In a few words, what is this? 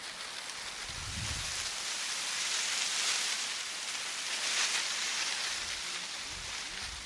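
swinging camera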